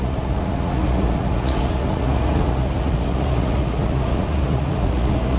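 Ship's engine-room machinery running: a loud, steady mechanical drone with a faint constant hum above it.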